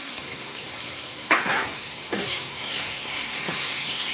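Boiled potato pieces sizzling steadily in a hot oil tempering as a wooden spatula stirs and scrapes through them in the pan, with one louder stroke of the spatula about one and a half seconds in.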